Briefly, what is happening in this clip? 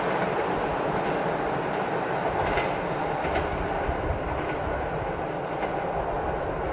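A PKP class SP32 diesel locomotive and its train approach and pass.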